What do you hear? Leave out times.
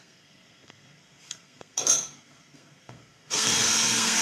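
A few light clinks of a spoon against the metal beaters and glass bowl.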